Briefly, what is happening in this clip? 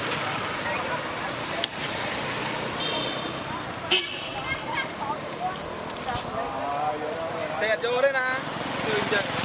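Busy outdoor background of distant people's voices over steady vehicle traffic, with a few short high-pitched wavering calls.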